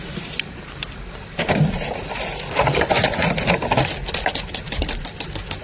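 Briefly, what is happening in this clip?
A hand tool scrapes and picks at gravelly soil.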